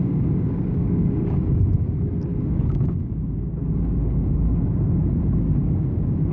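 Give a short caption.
Cabin noise of a Boeing 737-800 over the wing on landing: the loud, steady low roar of its CFM56 engines and airflow.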